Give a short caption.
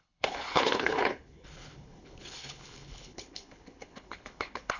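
Crinkling and crackling handling noises.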